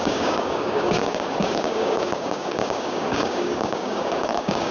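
Aerial fireworks going off in quick succession: many sharp bangs and pops, several a second and irregularly spaced, over a steady hiss.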